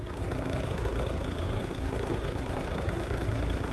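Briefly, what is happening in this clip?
Isuzu 6HL1 inline six-cylinder diesel with an inline injection pump, idling steadily.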